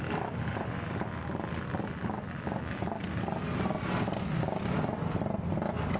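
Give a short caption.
Several small motorcycles riding past one after another, their engines revving and rising in pitch as they pull away.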